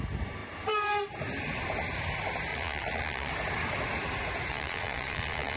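Alstom ETR104 "Pop" electric multiple unit passing close at speed, with a steady rush and rumble of its cars and wheels on the rails. A single short train horn blast sounds about half a second in.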